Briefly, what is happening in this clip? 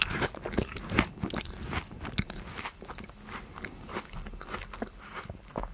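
A mouth chewing pieces of crisp, juicy apple right at the microphone: wet crunches and mouth clicks.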